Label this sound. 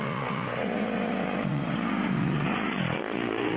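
dirt bike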